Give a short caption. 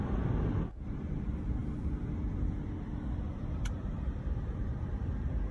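Road and engine noise inside a moving car's cabin, a steady low rumble.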